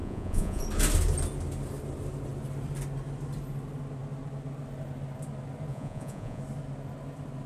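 Old FIAM elevator's motor giving a steady electric hum, with a loud clunk and rattle about half a second in as the doors open.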